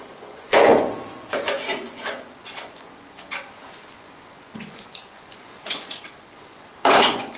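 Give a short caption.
Locking pliers being worked onto sheet-steel panel flanges.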